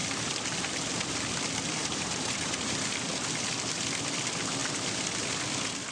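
Steady rain falling, an even hiss of many drops, fading out near the end.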